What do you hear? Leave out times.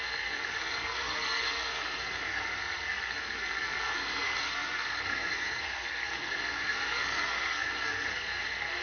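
Bissell ReadyClean 10.8 V cordless stick vacuum running steadily on a shaggy rug, a motor whine over a rush of suction.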